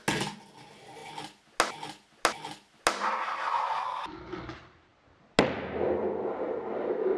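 Fingerboard tricks on a tabletop: several sharp clacks as the small board is popped and lands, each followed by the rolling of its little wheels. A longer roll follows the last clack, about five and a half seconds in.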